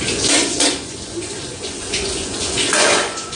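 Water running from a kitchen tap into a steel sink while dishes are washed. Steel utensils clatter as they are set into a wire dish rack, a couple of times about half a second in and loudest about two and a half seconds in.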